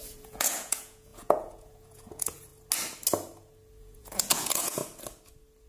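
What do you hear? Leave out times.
Frost-covered plastic food-storage container being handled and its snap-on lid pulled open: a series of plastic crackles, scrapes and sharp clicks.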